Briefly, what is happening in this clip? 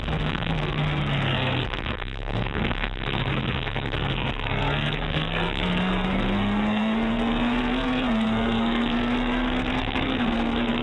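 Onboard sound of a historic Berta Formula 3 car's Volkswagen engine at high revs.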